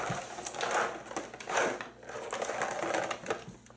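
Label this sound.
cat toy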